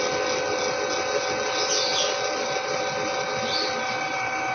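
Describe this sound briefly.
12 V DC linear actuator running, its small motor and gearing giving a steady whine as the rod extends.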